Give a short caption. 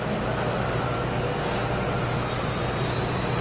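Small electric motor and propeller of a scratch-built EPP foam RC Yak aerobatic plane whining in flight, its pitch rising and falling as the throttle is worked through hovers and passes, over a steady low hum.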